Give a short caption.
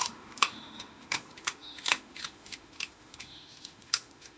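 Red fox chewing and crunching meat close to the microphone.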